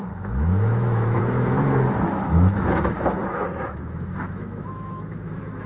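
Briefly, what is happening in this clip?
Jeep Cherokee engine revving up several times in short rising surges as the SUV crawls up a steep dirt slope off-road, over a steady engine drone.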